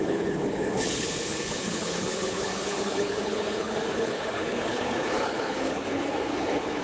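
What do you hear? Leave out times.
Hankyu 5300 series resistance-control electric train pulling away and accelerating, its traction motor whine rising steadily in pitch over the wheel and rail noise.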